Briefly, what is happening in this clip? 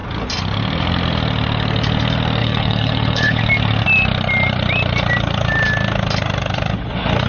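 Tractor engine running steadily.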